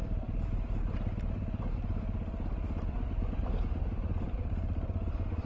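Sinnis Terrain 125's single-cylinder engine running steadily on a steep downhill dirt track, with a few faint clicks and rattles over it.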